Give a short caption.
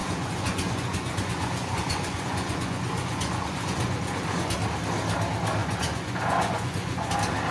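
Engine of a site concrete mixer running steadily with an even, low drone as the drum turns concrete for a roof slab.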